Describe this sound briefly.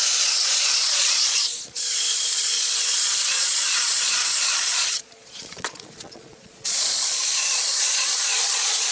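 Small one-handed battery-powered chainsaw cutting through a dead branch. It runs steadily in three cuts.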